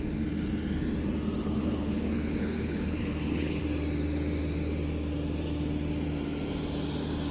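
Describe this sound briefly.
RK55 tractor engine running steadily under working load as it pulls a tedder/rake combo through cut hay.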